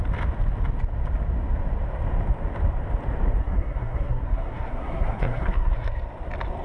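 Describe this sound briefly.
Heavy wind rushing over the action camera's microphone and the rumble of longboard wheels rolling fast on asphalt, with frequent sharp clicks.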